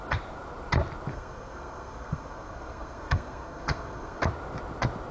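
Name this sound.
axe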